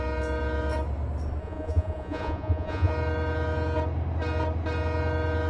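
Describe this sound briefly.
Train horn sounding a series of short blasts.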